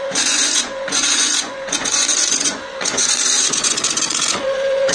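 Teletype Model 43 teleprinter's dot-matrix print head printing lines of text: rapid rasping ticks in bursts about a second long, a line at a time, with short pauses between lines and a longer run of printing about three seconds in.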